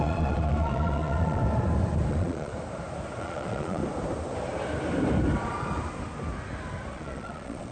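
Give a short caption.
Onboard sound of a steel roller coaster in motion: the train running along the track with heavy wind noise on the microphone. Riders scream and whoop over it at several points.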